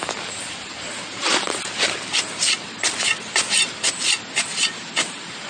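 Hand trowel digging into dry soil and leaf litter: a quick series of short scrapes, about three a second, starting about one and a half seconds in and stopping near the end.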